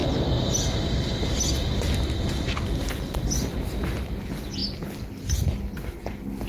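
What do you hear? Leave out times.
Steady machine running noise.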